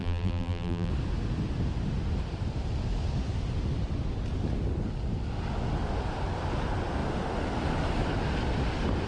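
Ocean surf washing up over a sandy beach, with wind buffeting the microphone. About five and a half seconds in, the hiss of the foaming wash grows louder as a wave sweeps in.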